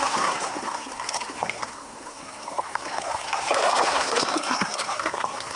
Gairloch, UK - Tide Pool below the Gairloch Free Church
Captured with a Sound Devices MixPre-3 and a stereo pair of DPA4060s.